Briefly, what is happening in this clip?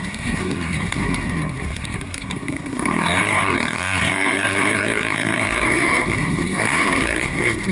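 Honda TRX450R quad's single-cylinder four-stroke engine racing over a dirt motocross track, revving up and down with the throttle.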